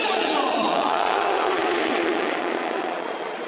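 A packed stadium crowd shouting in unison, one long drawn-out massed shout that eases off near the end as the next one rises. It is the home fans calling out a player's name during the starting line-up announcement.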